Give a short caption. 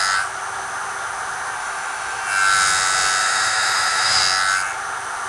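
A JoolTool power sharpening tool's electric motor running with a steady whine.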